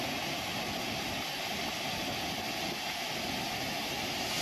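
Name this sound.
waterfall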